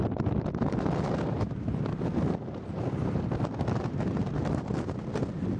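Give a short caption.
Steady road noise of a car driving along.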